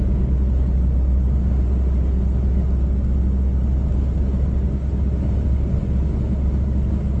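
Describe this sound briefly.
Steady low drone of a car's engine and tyres on the road, heard from inside the cabin while driving at highway speed.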